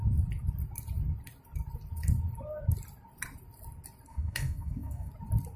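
A spoon stirring a wet mix of chopped tomatoes and green chilli in a glass bowl: irregular clinks of the spoon against the glass, roughly one or two a second, over soft wet low thuds.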